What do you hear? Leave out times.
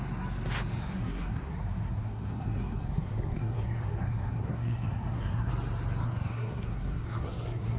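Crowd noise of a busy convention hall: indistinct voices over a steady low rumble.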